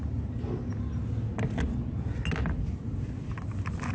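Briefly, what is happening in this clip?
Metal meat-grinder parts, the perforated plate and cutting blade, clinking and knocking against each other and a plastic tray: half a dozen sharp knocks.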